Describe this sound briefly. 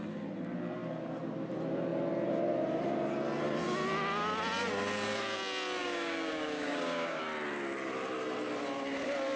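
Several 1000cc superbikes racing, their engines revving up and down and overlapping as the bikes go through a corner and pass by, the pitch rising and falling again and again.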